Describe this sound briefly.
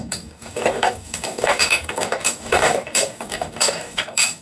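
A metal spoon knocking and scraping on a plate as frozen fruit chunks and ice cubes are spooned and tipped into a plastic Nutribullet blender jar: an irregular run of knocks and rattles.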